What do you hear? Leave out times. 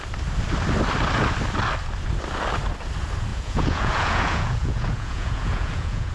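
Wind buffeting the camera microphone: a constant heavy low rumble, with three louder surges of hiss.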